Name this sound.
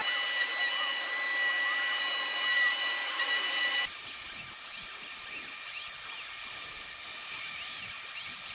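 CNC router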